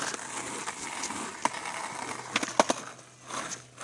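Skateboard wheels rolling on the ground, then sharp clacks of the board about halfway through, the pop and landing of an ollie, after which the rolling fades.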